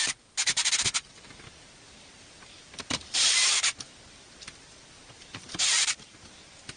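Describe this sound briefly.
Short rasping bursts, about five, from fan screws being driven through the plastic frame of a PC's rear exhaust fan and into the steel case.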